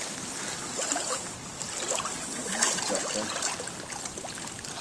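Shallow stream water running, with faint, scattered light splashes from a hooked rainbow trout thrashing in the shallows.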